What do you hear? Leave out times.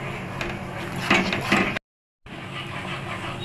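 A spoon scraping and knocking against a nonstick pan as thick, reducing milk is stirred into mawa, in irregular strokes.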